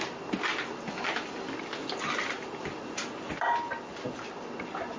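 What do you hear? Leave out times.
A small scoop knocking against the rim of a gallon jar and the plastic bowl of a food processor as cream is ladled from the jar and poured into the bowl, with soft pouring and scraping between. Four sharp knocks stand out.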